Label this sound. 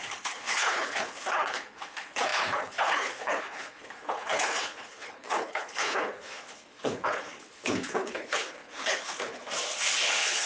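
plastic packaging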